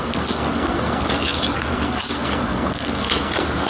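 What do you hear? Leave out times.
Crispy-skinned fried chicken with cheddar cheese seasoning being bitten and chewed close to the microphone: a dense, irregular run of sharp crunches and crackles.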